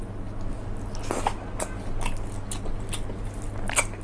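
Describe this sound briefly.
Close-up eating sounds: a person chewing mouthfuls of rice, dal and soya chunk curry, with many short wet mouth clicks scattered throughout, and fingers mixing rice and dal on a steel plate.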